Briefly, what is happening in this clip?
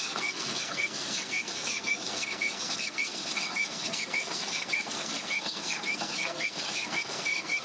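Steam roller running along under its own steam.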